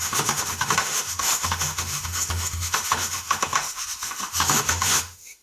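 Paintbrush bristles scrubbing a small circuit board wet with CTC cleaning solvent: quick, scratchy rubbing strokes that stop about five seconds in.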